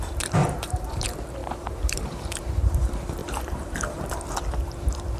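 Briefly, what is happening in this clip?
Close-up sounds of eating rice by hand: sticky, clicking mouth sounds of chewing and fingers squishing and mixing rice with fish-head curry on a plate, in many short irregular clicks. A faint steady hum runs underneath.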